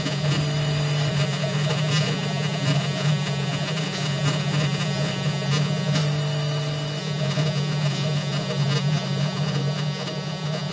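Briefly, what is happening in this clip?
A low steady hum that slowly swells and fades, with fainter steady higher tones above it.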